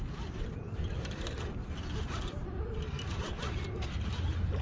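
Fishing reel being cranked to bring in a hooked fish, its gears giving a run of quick small clicks over a low rumble.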